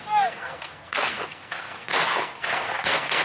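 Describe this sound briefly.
A volley of shotgun shots, about six, from hunters firing at a flushed pheasant, each a sharp crack with a short fading echo. A couple of honking bird calls come in between the first shots.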